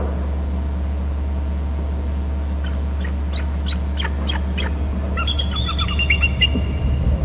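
Bald eagle calling: a run of thin, high piping notes about two and a half seconds in, then a quicker chittering cluster of notes. A steady low hum runs underneath, and a short knock sounds right at the start.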